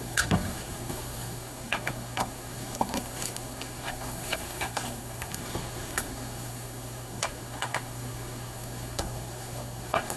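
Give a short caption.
Small screws being backed out of a GTX 680 graphics card with a screwdriver and set into a metal parts dish.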